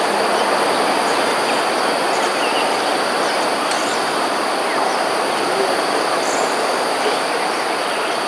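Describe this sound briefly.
Steady outdoor ambience: an insect chorus holding two steady high-pitched tones over a steady broad hiss.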